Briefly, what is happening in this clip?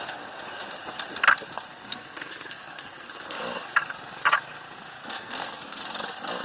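Enduro dirt bike engine running and revving up and down over a rough trail, with repeated sharp knocks and clatters from rocks and branches hitting the bike.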